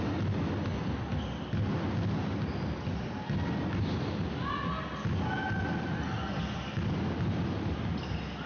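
Indoor handball game: the ball bouncing on the hall floor, shoes squeaking as players cut and turn, and voices calling out in the echoing hall. Near the end a referee's whistle starts, a steady high blast.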